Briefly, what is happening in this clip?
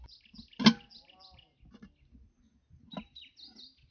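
Small songbirds chirping and singing in short, quick trills.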